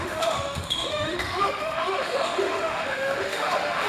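Basketball dribbled on a hardwood court during play, with sneakers squeaking and players' and spectators' voices in a large gym; one sharp knock about half a second in.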